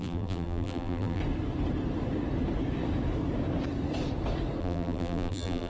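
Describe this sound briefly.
Vintage trolley car running along the track, heard from inside its cab: a steady low rumble of wheels and running gear, with scattered clicks as the wheels cross rail joints.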